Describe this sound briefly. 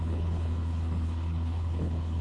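Motorboat engine running at a steady speed, a loud low drone.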